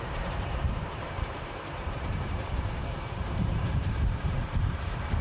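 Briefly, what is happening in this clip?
Airliner jet engines at taxi power: a steady rumble and hiss, with a faint high whine.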